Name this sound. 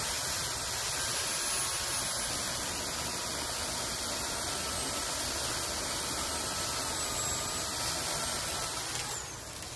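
pole saw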